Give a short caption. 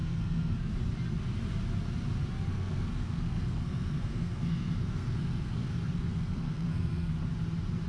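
Steady rush of air over an LS-4 glider's canopy and fuselage, heard inside the cockpit as a low, even rumble with a hiss above it.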